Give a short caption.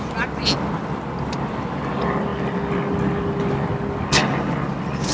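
A few faint clicks and taps from a plastic crab gauge and a wire-mesh castable crab trap being handled while a Dungeness crab is measured for legal size.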